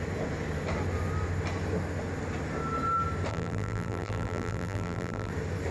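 Passenger coaches of a steam-hauled special train rolling slowly past: a steady low rumble with a few sharp clicks of wheels over rail joints, and a short high wheel squeal about three seconds in.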